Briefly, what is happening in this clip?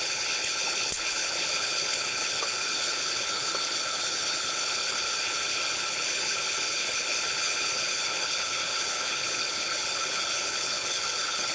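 Steady hiss of a pressure burner heater running.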